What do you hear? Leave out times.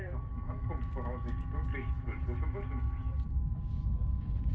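Passenger train running, heard from inside the carriage.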